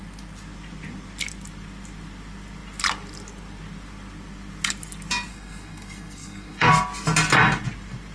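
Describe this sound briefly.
Raw meatballs dropped one at a time into hot water in a Philips multicooker's bowl.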